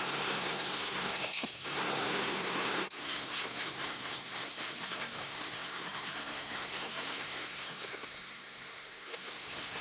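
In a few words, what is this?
hose spray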